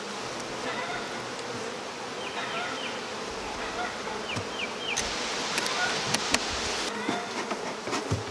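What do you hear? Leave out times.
Honeybees buzzing steadily around an opened hive.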